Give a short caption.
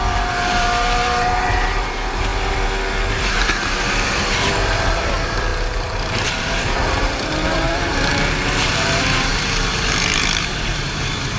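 A pack of sport motorcycles running at freeway speed, their engine notes rising and falling as riders rev and change speed, over a constant low wind rumble on the helmet microphone.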